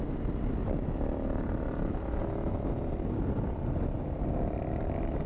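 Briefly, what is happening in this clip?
Indian motorcycle's V-twin engine running at speed on a winding road, heard from the rider's seat with wind noise over the microphone.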